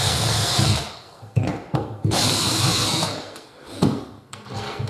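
Cordless drill-driver running in two bursts of about a second each, driving screws through a pull-out bin's runner into a kitchen cabinet's side panel, with short knocks of handling between and after.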